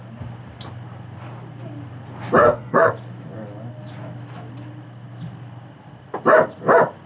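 Dog barking in quick pairs: two barks about two and a half seconds in, then two more near the end followed by a fainter third, over a low steady hum.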